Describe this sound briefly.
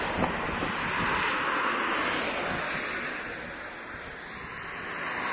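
Cars passing on a two-lane highway.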